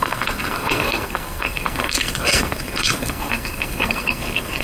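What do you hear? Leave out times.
A person biting into and chewing crispy fried chicken wings up close.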